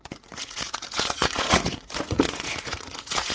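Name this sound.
card wrapper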